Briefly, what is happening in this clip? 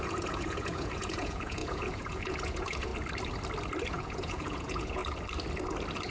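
Stream of water pouring into submerged poppy seeds, a steady trickling and bubbling with many small crackles as the flow churns the seeds.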